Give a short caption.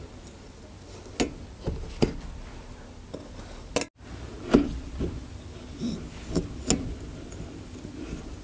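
Hand tools at a vertical carpet loom: scattered clicks and taps while knots are tied and cut.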